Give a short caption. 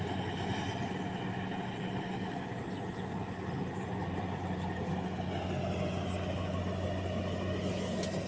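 Kubota DC-70 combine harvester's diesel engine and threshing machinery running steadily while cutting rice, a constant machine hum.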